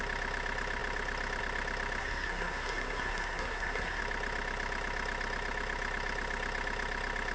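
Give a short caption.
An engine idling steadily, its even running unchanged in speed and level throughout.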